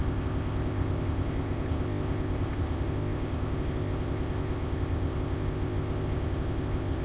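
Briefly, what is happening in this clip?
Cummins QSL9 inline-six marine diesel running steadily at low idle, about 700 rpm on its low-speed governor.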